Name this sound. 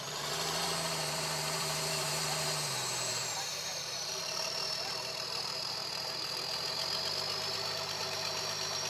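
off-road vehicle engine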